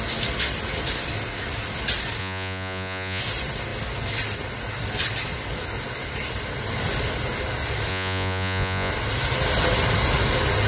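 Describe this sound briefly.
Freight train wagons rolling past close by at speed.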